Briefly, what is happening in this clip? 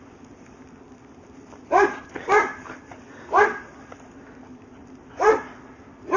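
Tibetan terrier play-barking excitedly at a snowball: about seven short, sharp barks, some in quick pairs.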